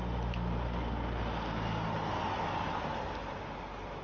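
A car passing nearby: a low engine hum with a rush of tyre noise that swells in the first second or so and then fades away.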